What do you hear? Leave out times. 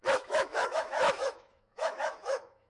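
Dog barking over and over, in runs of quick barks with short breaks between them.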